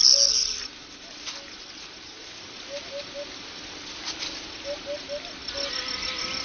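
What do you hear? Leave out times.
Woodland ambience of birds calling and singing.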